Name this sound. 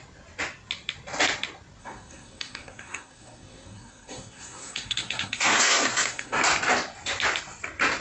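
remote control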